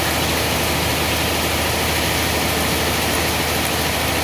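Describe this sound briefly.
Large band sawmill running steadily as it saws a trembesi (rain tree) log: a constant low machine hum under a wide hiss.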